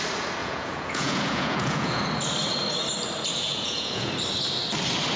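Volleyball being hit hard several times during a rally, sharp slaps of hand on ball, the loudest about a second in, echoing in a large sports hall, with players' voices and high squeaks over the noise of the hall.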